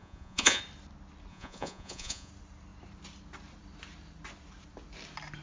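A few sharp metallic clicks and clinks of a screwdriver working at a scooter's gearbox cover as it is levered off. The loudest comes about half a second in, with a short ring, and all of it sits over a low steady hum.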